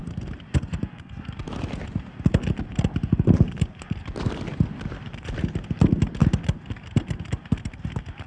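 Massed musket fire from a Civil War re-enactment battle line: many shots crackling in quick, irregular succession, heaviest about three seconds in and again around six seconds.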